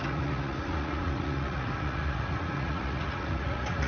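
Steady mechanical hum with a low rumble, like a fan or motor running, with a light click just after the start and another near the end.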